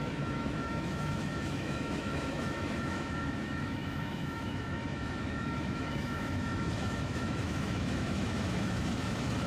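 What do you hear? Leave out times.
Union Pacific double-stack intermodal train's well cars rolling past: a steady rumble of steel wheels on rail, with steady high-pitched tones held over it.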